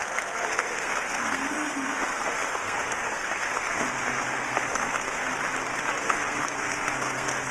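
Theatre audience applauding steadily. About three and a half seconds in, an instrument starts holding low, steady notes beneath the clapping.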